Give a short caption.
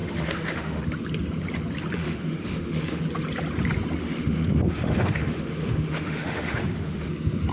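A steady low motor hum with wind on the microphone and scattered short knocks or splashes.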